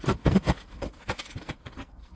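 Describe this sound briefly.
Short scrapes and knocks of wooden boards being slid and set in place on a table, coming in irregular clusters.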